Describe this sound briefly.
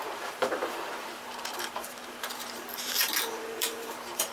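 Scattered light clicks and taps.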